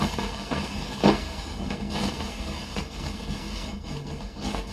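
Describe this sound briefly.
Ei Melos Luxe radio-gramophone's speaker giving out static hiss over a steady low hum.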